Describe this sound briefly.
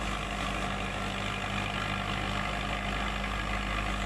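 Belarus tractor's diesel engine running steadily under load, driving a wheat thresher through its power take-off shaft.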